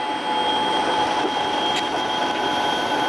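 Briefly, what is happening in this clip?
TIG welding arc running steadily.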